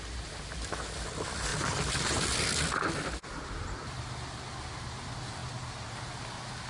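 Fat tires of a QuietKat Jeep electric bike rolling over a dry-leaf-covered dirt trail, a rustling that swells about one and a half to two and a half seconds in as the bike passes close. It cuts off suddenly about three seconds in, and a steadier low rumble with wind on the microphone follows.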